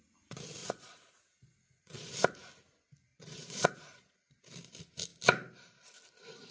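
Large kitchen knife dicing a white onion on a wooden cutting board: each stroke is a crisp cut through the onion ending in a sharp knock of the blade on the board. Five strong strokes come about every one and a half seconds, with a few lighter cuts between them.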